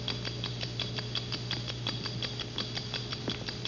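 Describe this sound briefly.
Fast, even clock-like ticking that runs steadily over a low, constant hum.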